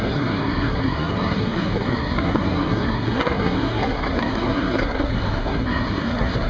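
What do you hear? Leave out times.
Plow truck driving with its Fisher plow and Pro-Tech pusher box pushing slush across wet pavement.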